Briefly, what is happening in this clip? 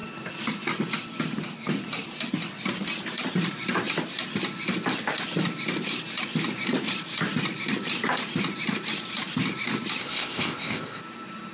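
DARwIn-OP humanoid robot walking.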